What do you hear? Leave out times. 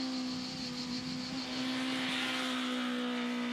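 BMW S1000RR's inline-four engine running hard, revs climbing steadily and dropping sharply several times as it changes gear.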